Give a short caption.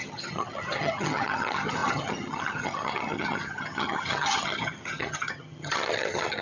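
Bobcat E32 mini excavator's diesel engine running steadily under load, with a busy clattering and scraping as its bucket shoves a wrecked car along the paved ground.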